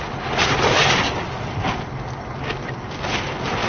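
Water running and splashing through a GOLDROP elutriation gold separator as its pump drives flow through the trap, with a steady low rumble underneath and louder splashing surges about a second in and again past three seconds.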